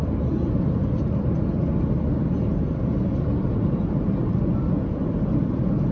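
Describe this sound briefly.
Steady cabin noise inside a Boeing 737-800 airliner in flight, an even rumble with no change in level. Faint rustles of magazine pages being handled sit on top of it.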